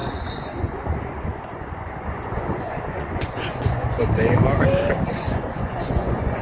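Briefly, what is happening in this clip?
Sounds of a soccer match heard from the sideline: voices calling out across the field over a steady murmur.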